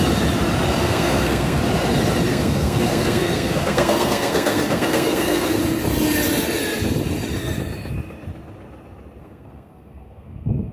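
Amtrak Superliner bi-level passenger cars rolling past, steel wheels running on the rails, until the last car goes by about seven to eight seconds in and the noise dies away. A short loud low bump near the end.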